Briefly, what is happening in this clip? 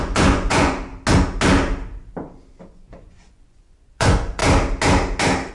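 Mini sledgehammer striking a chisel to chip out a concrete floor.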